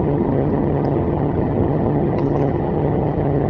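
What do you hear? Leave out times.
Steady low hum and rush of a stationary car's running machinery, heard from inside the cabin, with a few faint clicks.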